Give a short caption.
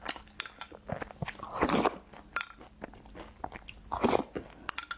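Close-up eating sounds: chewing, biting and wet mouth noises from spooning food out of a small glass bowl.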